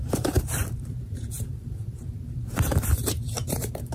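Magic: The Gathering cards being flipped through by hand: soft clicks and slides of card stock as each card is moved to the back of the stack, with a quicker run of sharper clicks about three seconds in.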